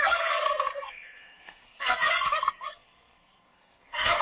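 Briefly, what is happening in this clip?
Turkeys gobbling.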